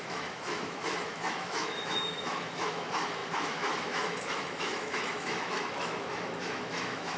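Wheels of a passing rake of passenger coaches clicking over rail joints, a quick steady run of clicks over the rumble of the carriages. A brief high squeal sounds about two seconds in.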